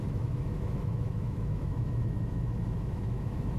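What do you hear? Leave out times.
Helicopter in flight heard from inside the cabin: a loud, steady low rumble of engine and rotor with a thin, steady high whine above it.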